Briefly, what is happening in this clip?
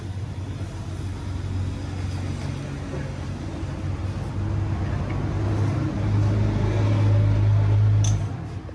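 Steady low motor hum that grows gradually louder.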